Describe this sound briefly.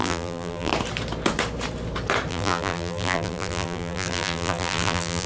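Scissors cutting into a cardboard record mailer and its plastic wrap, with crinkling plastic and crackling cardboard as it is handled. The sound is a run of irregular sharp snips and rustles.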